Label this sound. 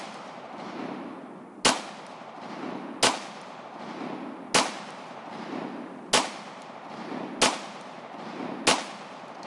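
pistol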